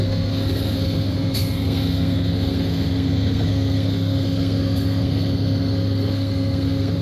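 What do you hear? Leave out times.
Slow freight train of tank cars rolling over a road crossing, with a steady low diesel engine drone and a few sharp clanks from the cars.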